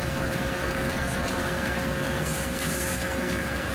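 A steady low rumble carrying a constant mid-pitched hum, as of an engine or machine running.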